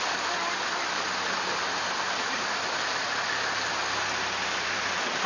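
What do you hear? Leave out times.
Steady rushing noise like running water, with the low, even hum of a Toyota Land Cruiser's engine at a crawl as it edges across a timber plank bridge.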